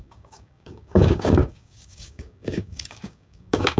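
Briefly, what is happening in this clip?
Unboxing handling noise: crinkling plastic and rustling packaging as a clock radio is lifted out of its foam tray and cardboard box. It comes in irregular bursts with short pauses between them.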